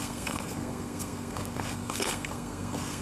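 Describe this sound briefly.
A baby handling a plastic drink bottle on bedding: faint, scattered crinkles and clicks.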